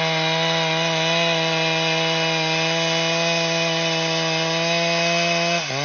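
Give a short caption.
A professional-size two-stroke chainsaw running at high revs while cutting through trembesi wood. Its engine note sags and recovers as the chain bites.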